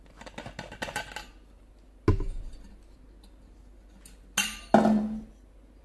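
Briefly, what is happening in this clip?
Stainless steel vacuum bottle parts being handled.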